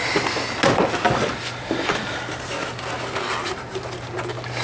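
The electric coolant pump of the charge air cooler circuit runs with a steady low hum while coolant is drawn down from the overfilled reservoir to purge air. A single sharp knock comes a little under a second in, along with light handling noise.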